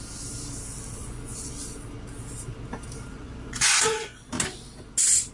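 A steady low engine rumble, like an engine idling, with three short loud whooshing noises near the end, the loudest about four seconds in.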